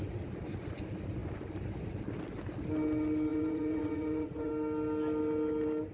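Diesel locomotive's horn sounds two steady blasts, the second following almost without a break, about two and a half seconds in, over the rumble of the moving train.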